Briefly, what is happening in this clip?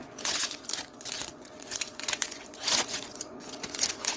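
Foil wrapper of a Pokémon trading card booster pack crinkling and tearing as it is opened by hand, in a long string of crackly rustles.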